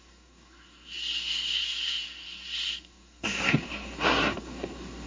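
Breath through an e-cigarette: a long hissing draw with a thin whistle, then a few short breathy puffs as a thick cloud of vapour is blown out.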